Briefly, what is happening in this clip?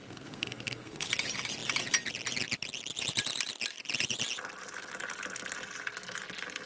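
Liquids being poured into a ceramic mug, ending with a steady stream of coffee pouring in.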